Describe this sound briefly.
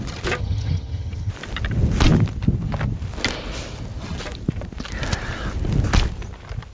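English longbow (warbow) shot in rapid succession.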